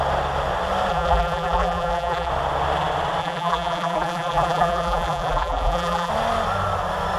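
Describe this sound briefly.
Blade 350 QX quadcopter's four brushless motors and propellers whining in flight, as heard from its onboard camera: a loud, steady whine whose several pitches waver up and down, over a low rumble.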